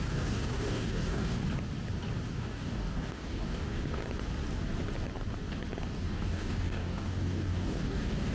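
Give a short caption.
Rain and traffic on a wet city road.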